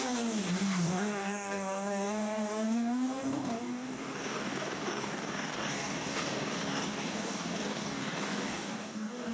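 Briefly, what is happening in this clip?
Rally cars at racing speed, one after another, engines revving hard, the pitch dropping sharply and climbing again as each car brakes, shifts and accelerates through the corners.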